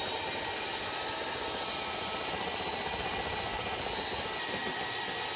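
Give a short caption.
Electric mixer running steadily, its beaters whipping butter, sugar and egg whites into a smooth buttercream-like batter.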